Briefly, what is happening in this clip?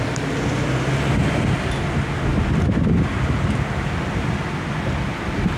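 Car cabin noise while driving slowly: a steady low engine and road hum.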